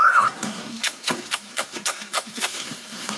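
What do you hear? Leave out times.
A litter of young puppies whimpering, with three short warbling squeals, over the rustle and scratch of paws scrambling on shredded newspaper bedding.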